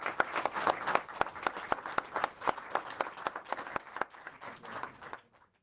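Audience applauding, many hands clapping. The applause slowly thins and quietens, then cuts off abruptly about five seconds in.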